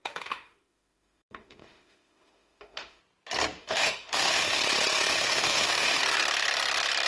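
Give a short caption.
Cordless impact wrench hammering bolts loose at a car's front hub.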